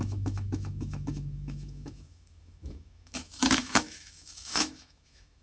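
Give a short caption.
A paint sponge dabbing quickly on a paper stencil.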